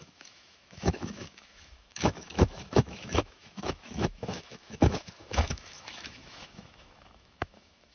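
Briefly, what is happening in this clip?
Dry forest-floor litter crunching and rustling in irregular strokes.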